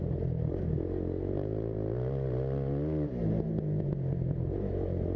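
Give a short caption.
Racing ride-on lawn mower engine, heard close up from the driver's helmet, revving up and dropping back again and again as it accelerates and lifts off around the track.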